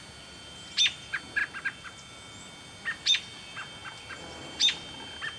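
American robin fledgling calling: three loud, short, sharp calls spaced about one and a half to two seconds apart, with fainter quick chirps between them.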